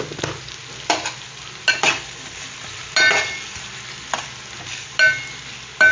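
Metal spoon stirring eggplant slices in a metal pan, clinking against the pan about a dozen times with short ringing tones. A faint frying sizzle runs underneath.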